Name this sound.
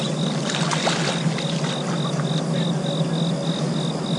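fish splash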